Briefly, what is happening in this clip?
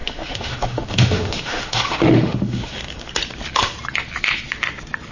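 Handling noise of a refrigerator's capacitor being worked out of its plastic holder: scattered small clicks, clinks and rattles of plastic and wire terminals.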